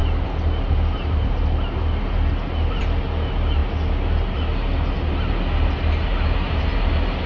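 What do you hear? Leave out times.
Distant Class 66 diesel freight locomotive approaching, its engine giving a low, steady throb that grows a little louder.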